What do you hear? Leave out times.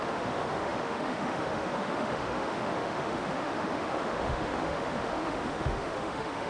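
Steady rushing of the Virgin River's flowing water.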